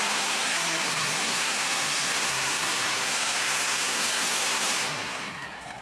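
Multi-engine modified pulling tractor at full throttle, dragging a weight sled down a dirt track, very loud and steady. About five seconds in the engines drop off sharply at the end of the pull, leaving crowd cheering.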